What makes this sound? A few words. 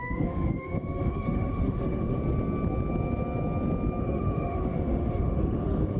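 fire truck siren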